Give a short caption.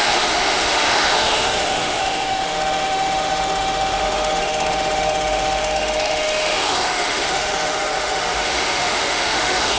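Handheld hair dryer running steadily, a rush of air over a steady motor whine.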